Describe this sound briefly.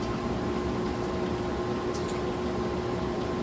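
A steady background hum with a few fixed tones, and faint small crackles and rustles from mandarin oranges being peeled by hand.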